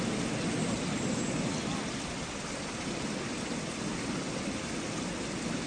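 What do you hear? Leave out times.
Sea surf breaking and washing over a rock ledge.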